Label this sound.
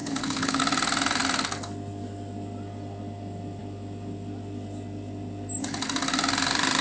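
sewing machine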